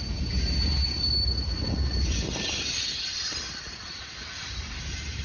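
Double-stack container train rolling past: low rumble of the well cars with a thin, steady high wheel squeal. A brighter squeal rises about two seconds in, and the rumble eases a little near the end.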